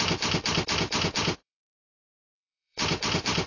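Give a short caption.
Typing.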